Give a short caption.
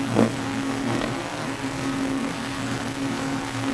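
Steady low hum with a faint hiss, under a few faint clicks and rustles of thin stripped wires being twisted together by hand.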